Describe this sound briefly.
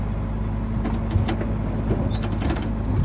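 Heavy diesel engine of earthmoving machinery running steadily at an even pitch.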